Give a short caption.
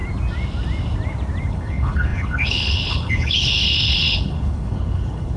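Songbirds singing in the trees: scattered short chirps and quick rising notes.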